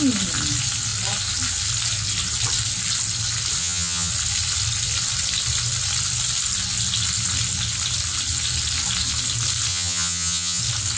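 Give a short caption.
Pork belly and ham slices sizzling in a double-sided grill pan: a steady frying hiss.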